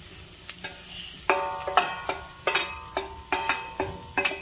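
A metal stirring utensil moving grated coconut and chopped jackfruit in a pan of hot ghee, knocking against the pan with ringing clinks about twice a second from about a second in, over a faint steady sizzle.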